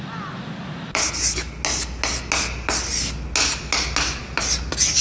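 Pencil writing on paper: quick scratching strokes, about three a second, starting about a second in.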